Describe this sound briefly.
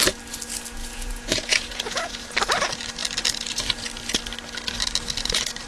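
Cardboard box and plastic packaging being handled while a toy dagger is worked free of its tray: scattered crinkles, rustles and small clicks, coming and going in short bursts.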